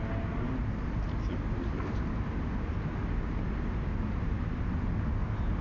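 Steady outdoor background of distant road traffic, a low rumble with a hiss over it, picked up by a cheap electret condenser microphone shielded from the wind by a balloon. A few faint high ticks come about one to two seconds in.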